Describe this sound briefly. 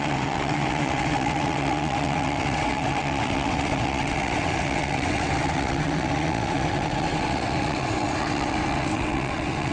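Engine of a 2016 Chevrolet Silverado 1500 pickup idling steadily, slowly growing fainter.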